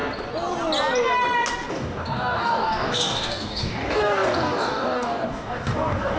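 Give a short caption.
Basketball game in play on a hardwood gym court: the ball being dribbled and bouncing, with many short squeaks from sneakers on the floor. Voices from players, bench and crowd are heard throughout.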